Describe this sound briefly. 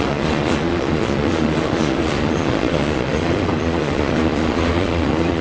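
Circus train's coaches and loaded flatcars rolling steadily past on steel wheels: a continuous rumble with clickety-clack over the rail joints.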